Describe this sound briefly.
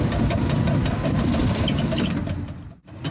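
Diesel engine of a Cat D3K2 XL crawler dozer running as the machine moves.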